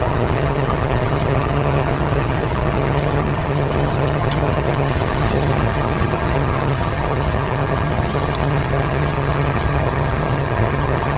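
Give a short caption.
Scania CN270UB city bus diesel engine and road noise heard from inside the passenger cabin, running steadily while under way. Light rattles from the interior fittings are scattered throughout.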